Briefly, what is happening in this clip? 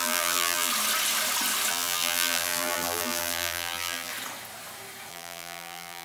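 Older Eljer Patriot tank toilet flushing.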